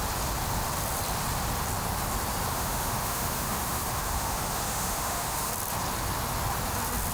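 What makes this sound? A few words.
insects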